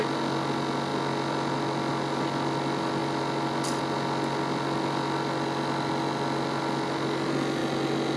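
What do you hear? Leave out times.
A steady hum made of several constant tones, holding the same level throughout.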